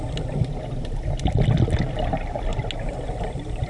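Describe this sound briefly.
Scuba diver breathing through a regulator underwater: a short hissing inhale through the demand valve.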